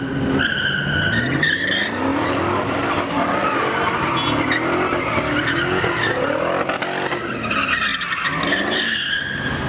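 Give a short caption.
Pickup truck engines revving up and down hard while the rear tires spin and squeal in burnouts.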